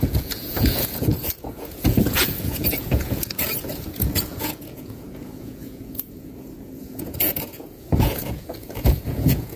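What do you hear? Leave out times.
Irregular clicks, knocks and rattles of fishing tackle being handled in a jon boat.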